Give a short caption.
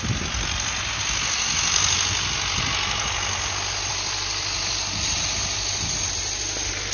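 Zetor 5718 tractor's three-cylinder diesel engine running steadily while pulling a plough.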